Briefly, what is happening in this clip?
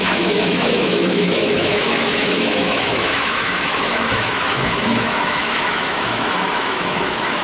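Steady rush of running water splashing in a bathtub, slowly getting quieter.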